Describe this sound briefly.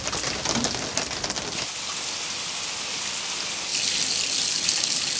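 Kitchen cooking sounds: a steady sizzle of food frying on a stove, changing at each cut.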